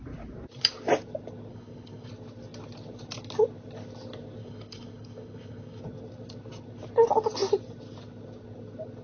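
Soft scattered taps and clicks of cookie dough pieces being set down on a metal baking sheet, over a faint steady hum. A brief murmur of a voice comes about seven seconds in.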